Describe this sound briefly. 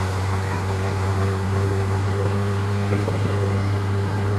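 Heavy diesel earthmoving machinery, a dozer and dump trucks, running steadily with a deep engine hum.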